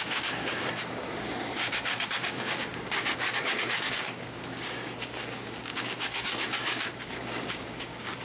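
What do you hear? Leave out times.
Sand cloth rubbed briskly back and forth over a boiler's flame rod and ignition electrode, in runs of quick scraping strokes with short pauses between them. It is scouring the white oxidation off the rod back to bare metal.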